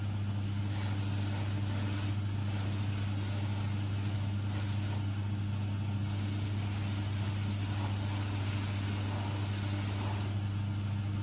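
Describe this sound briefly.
Shoe finishing machine running steadily with a low hum as a shoe is worked against its spinning wheels.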